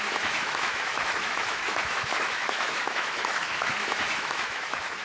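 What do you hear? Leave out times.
Audience applauding in a hall.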